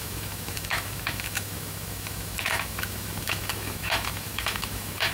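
A handful of faint, scattered clicks and ticks from a screwdriver turning in the screws of a Parkside X20V battery pack's plastic housing, with the pack being handled.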